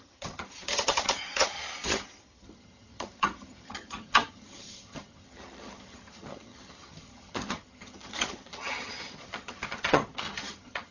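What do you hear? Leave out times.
Indoor household handling: a string of knocks, clicks and clatters like doors, drawers and objects being picked up and set down.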